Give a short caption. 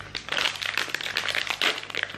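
A small snack pouch crinkling and crackling in the hands as it is handled and pulled open, a near-continuous run of small crackles.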